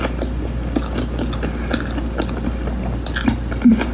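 Close-up mouth sounds of a person chewing a bite of Italian-style sub sandwich: small irregular wet clicks, with a short louder low sound shortly before the end.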